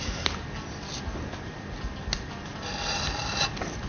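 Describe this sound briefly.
Craft knife blade cutting through patterned paper around a chipboard letter on a glass cutting mat: a few short, scratchy rasping strokes with small ticks of the blade between them.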